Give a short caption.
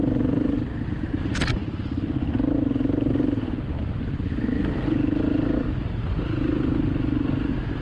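2018 KTM EXC 250 F enduro motorcycle, a single-cylinder four-stroke, running hard off-road. Its engine note rises and falls again and again with throttle and gear changes.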